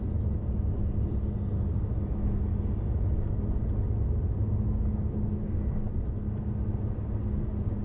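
Class one articulated HGV running steadily along the road, heard from inside the cab as a continuous low drone of diesel engine and road noise with a steady hum.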